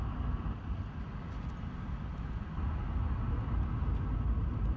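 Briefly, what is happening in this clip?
Cabin noise of a Boeing 717-200 rolling out on the runway after landing: a steady low rumble of wheels, airflow and the rear-mounted engines.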